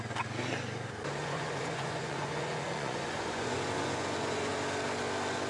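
Polaris side-by-side's engine running as the machine drives off, its pitch stepping up about half a second in, with a steady rushing noise over it.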